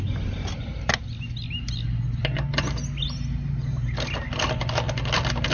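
Scattered metallic clicks of hand tools being handled, thickening into a quick run of clicks near the end as a worn Snap-on ratchet and socket are fitted onto a lug nut. Birds chirp faintly now and then over a steady low hum.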